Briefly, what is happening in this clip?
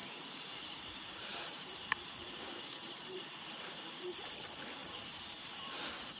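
Chorus of insects chirring steadily: one high continuous trill and a lower one pulsing on and off.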